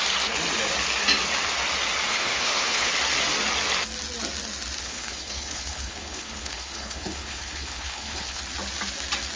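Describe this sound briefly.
Pork yakisoba noodles with cabbage sizzling on a hot flat-top griddle, with metal spatulas clicking and scraping as the noodles are turned.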